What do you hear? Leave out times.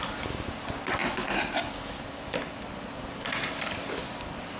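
Scattered light clicks and taps of small hard objects being handled.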